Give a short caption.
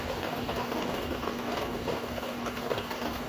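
Steady rain falling and pattering, a dense hiss of many small drop ticks, with a faint steady low hum underneath.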